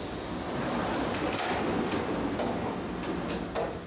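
Solar panels sliding inward on drawer slides, driven by pneumatic air cylinders: a steady rushing noise with a string of sharp clicks and clacks.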